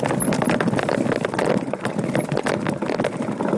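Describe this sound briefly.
Voodoo Bizango hardtail mountain bike ridden over a rocky dirt trail: tyres crunching on gravel and the bike rattling over the bumps in a continuous, irregular clatter of small knocks.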